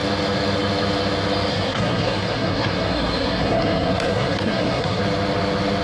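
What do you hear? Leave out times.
Steady background machine hum with several fixed tones, under light scattered clicks and taps of a screwdriver and plastic parts as a copier unit is worked on by hand.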